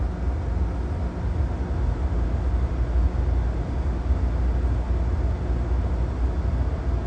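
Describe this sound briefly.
Glass furnace burner running with a steady low rumble.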